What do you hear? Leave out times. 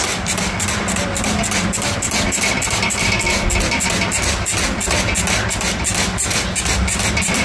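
A wet Alexandrine parakeet shaking out and flapping its feathers after a bath.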